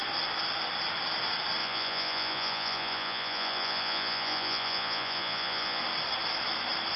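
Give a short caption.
Crickets chirping steadily, a high even band of sound over a faint constant hiss.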